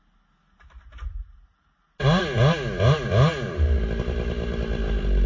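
A chainsaw starts loud and sudden about two seconds in. It is revved up and down four times in quick succession, then held at a steady high speed.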